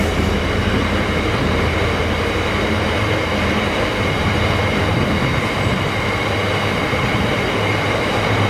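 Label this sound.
freight train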